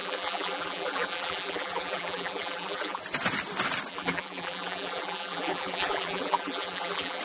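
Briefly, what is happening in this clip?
Rushing river rapids.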